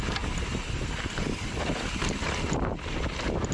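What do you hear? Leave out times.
Wind buffeting the microphone of a camera on a moving mountain bike: a dense, steady rush heaviest in the low end, broken by scattered short knocks from riding over the trail.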